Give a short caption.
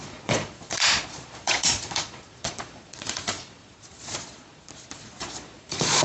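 Handling noises of an iPad being unboxed: the tablet in its protective paper wrap being lifted out of the cardboard box, and the box and lid being set on a table.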